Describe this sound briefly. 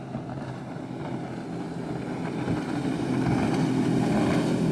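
A motorboat running at speed: engine and rushing wake buried under heavy wind noise on the microphone.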